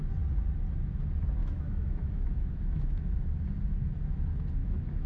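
Cabin noise of a Boeing 787-8 Dreamliner taxiing, heard from inside the cabin: a steady low rumble, with a few faint clicks about two, three and four and a half seconds in.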